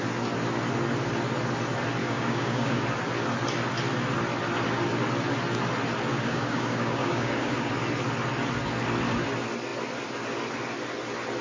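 Steady hum of a walk-in cooler's refrigeration fans, which gets quieter about nine and a half seconds in.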